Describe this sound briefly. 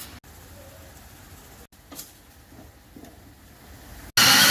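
A steel ladle clinks and scrapes, about eight quick strikes, as ground onion-garlic paste is knocked out of a steel mixer jar into a steel kadhai.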